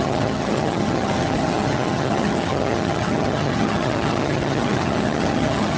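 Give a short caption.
Motorboat engine running steadily.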